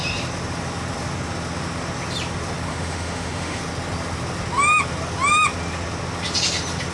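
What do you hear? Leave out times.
Baby macaque monkey giving short rising-and-falling coo calls.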